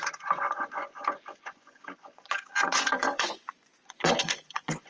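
Rubber strip being pressed by hand into the T-track of an extruded aluminium roof-rack load bar: rubbing and squeaking in short irregular bursts with small clicks, and one sharp click about three seconds in.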